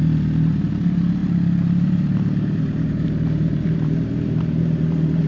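Suzuki superbike engine running steadily at low revs in first gear while the bike rides off slowly, its pitch holding even.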